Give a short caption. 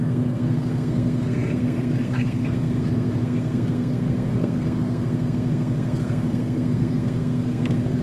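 A steady low hum with faint distant voices.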